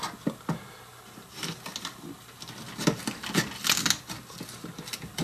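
A small knife cutting a fresh jalapeño on a small wooden cutting board: faint, irregular clicks and taps as the blade goes through the pepper and meets the board, more of them a little past halfway.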